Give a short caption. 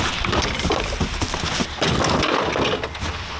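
Scrap metal being thrown out of a pickup truck bed onto a scrap pile: repeated, irregular clanging and crashing of metal pieces, with a couple of short pauses.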